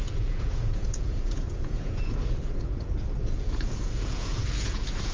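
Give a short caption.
Steady low rumble in the tractor cab, with a few faint clicks and scrapes from hands fitting a part onto the plastic joystick.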